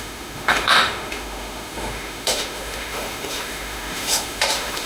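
A steel spoon clinking and scraping against a stainless steel wok as fried onions and peanuts are stirred, with a few sharp metal clinks, the loudest about a second in.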